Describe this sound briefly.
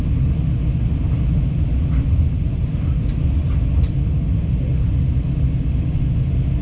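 Passenger train running steadily at speed, heard from the driver's cab: a constant low rumble of the running gear and drive.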